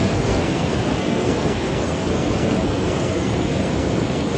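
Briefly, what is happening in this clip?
Ocean surf washing steadily onto the beach.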